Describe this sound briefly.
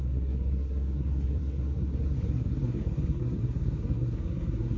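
Ford Mustang GT's 5.0 V8 through a Magnaflow dual catback exhaust with quad tips.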